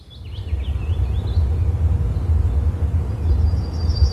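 Outdoor ambience: birds chirping, several quick chirps in the first second and a half and a rapid high trill near the end, over a low steady rumble.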